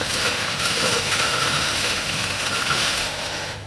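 Smarties (sugar-shelled chocolate sweets) rattling and clicking against each other and a dish as they are stirred by hand, a dense steady rattle that stops just before the end.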